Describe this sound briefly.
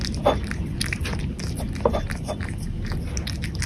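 A Korat cat chewing and licking up dried bonito flakes: faint, irregular crunching and clicking, with a few louder clicks.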